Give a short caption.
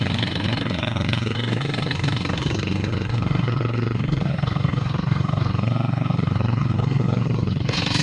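Engine of a motorised outrigger fishing boat running steadily while the boat is under way.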